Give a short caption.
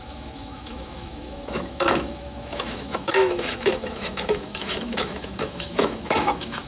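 A metal scraper blade prying at the lid of a metal paint tin: handling and scraping.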